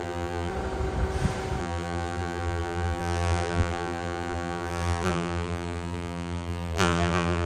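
Electric hoist motor humming steadily as it lowers a heavy machine platen. It stops a little past halfway, then two sudden, harsh rushes of noise about a second apart as it is started again near the end.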